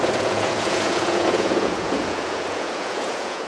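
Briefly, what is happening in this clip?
A loud, steady rushing noise, like surf or rushing water.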